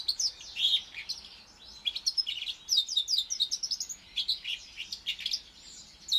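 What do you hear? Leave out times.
A four-month-old house finch × Timbrado canary hybrid (mule) is singing in long phrases of rapid, high twittering notes.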